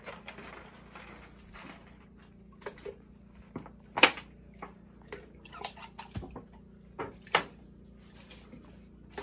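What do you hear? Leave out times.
Scattered short knocks and rustles of a person moving about and handling things while bathing.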